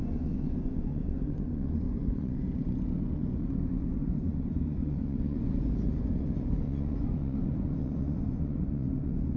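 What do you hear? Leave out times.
Motorcycle engine running at low road speed under the rider.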